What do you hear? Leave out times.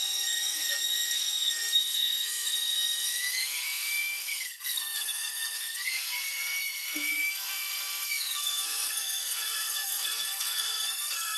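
Makita trim router running at full speed and cutting a slot in plywood, a high motor whine with the rasp of the bit in the wood.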